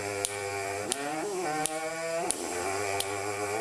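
Trombone mouthpiece buzzing on its own: a lip-slur exercise switching between a high buzz and a low buzz, a second or so per note, with short slides between the pitches. Finger snaps keep a steady beat, about one every 0.7 s.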